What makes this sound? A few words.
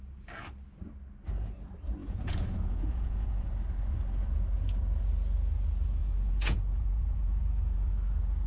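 boat engine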